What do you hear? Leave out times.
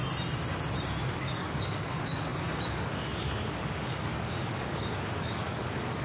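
Outdoor ambience: a steady high-pitched insect trill over an even background hiss and low rumble, with a few faint short chirps.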